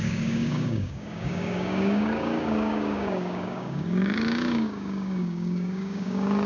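Ford Super Duty pickup's 7.3 Power Stroke turbodiesel V8 revving hard, its pitch rising and falling several times as the truck spins its tyres in dirt.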